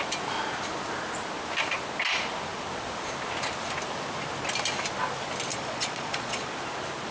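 Scattered sharp clicks and knocks of an aluminium extension ladder being climbed, two louder knocks a little over one and a half seconds in and a quicker cluster of lighter clicks about four and a half seconds in.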